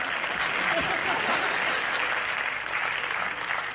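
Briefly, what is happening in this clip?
Studio audience applauding.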